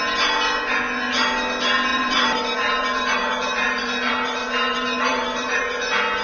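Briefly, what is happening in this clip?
Church bells ringing in a continuous, dense peal of several bells.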